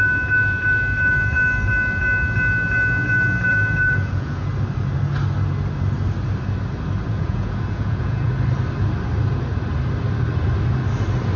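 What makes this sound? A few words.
crossing bell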